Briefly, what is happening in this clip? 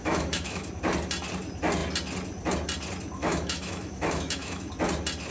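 TW13B-4S bolt former, a cold-heading machine, running in production forming M8 carriage bolts.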